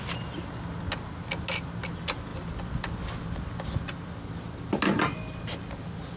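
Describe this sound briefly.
Scattered small metal clicks of a wrench loosening the hose clamp on a turbocharger's intake.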